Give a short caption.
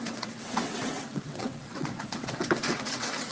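Water splashing and spraying at a fishing boat's side as tuna are hauled out of the sea.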